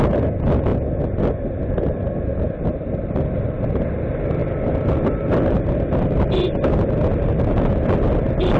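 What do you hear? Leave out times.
Motorcycle riding at about 50 km/h.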